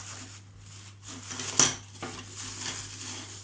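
Clear plastic wrap crinkling and rustling as a wooden fingerboard is unwrapped by hand, with a sharp knock about halfway through.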